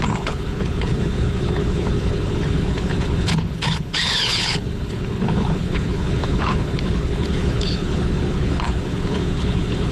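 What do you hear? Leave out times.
Air compressor running in the background, a steady mechanical drone.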